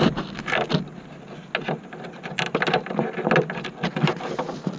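Irregular clicks, taps and light rattles of hands handling a loosened gauge cluster and its bulb sockets and cables behind the dash.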